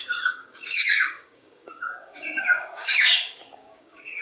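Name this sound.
cockatiel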